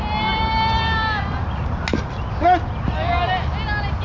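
High-pitched young voices calling out at a softball game: one long held call, then a single sharp crack about two seconds in, followed at once by a short loud shout and more calling.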